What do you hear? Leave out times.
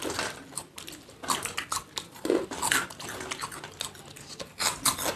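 Two people chewing and crunching crisp papad (poppadoms), with many quick, irregular crunches.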